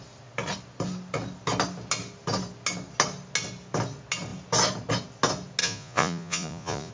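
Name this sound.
spatula stirring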